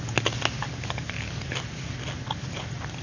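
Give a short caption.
A man quietly chewing a communion wafer, with faint crunching clicks scattered throughout, over a low steady hum.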